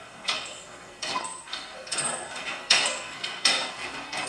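Hydraulic engine hoist being hand-pumped: a sharp metallic clack at each stroke of the pump handle, about six strokes evenly spaced, with brief high squeaks between some of them.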